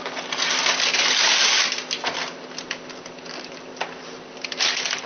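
Rustling and crinkling of packaging being handled: the cardboard box and plastic wrapper of a rolled refrigerated pie crust. The rustling is loudest from about half a second to one and a half seconds in, with a shorter burst near the end.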